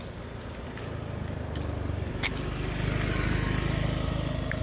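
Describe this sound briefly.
A motor vehicle passing on the road.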